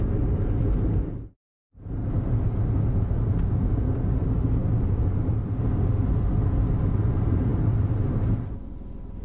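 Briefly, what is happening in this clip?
Daihatsu Wake kei car driving.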